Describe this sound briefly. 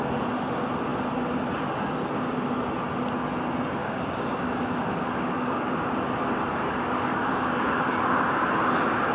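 Steady urban road and rail traffic noise, with low engine hum from passing vehicles coming and going.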